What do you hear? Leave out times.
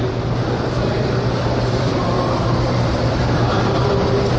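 A steady low mechanical rumble with a droning hum, slowly growing louder.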